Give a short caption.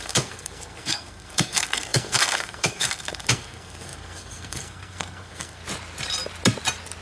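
A hand digging tool chopping into a hard earth mound.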